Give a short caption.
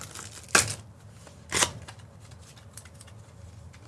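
Trading-card packaging being handled and torn open.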